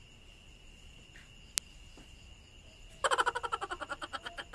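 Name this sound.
animal call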